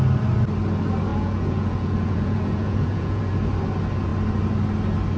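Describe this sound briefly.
Bakery machinery running with a steady hum made of several constant low tones.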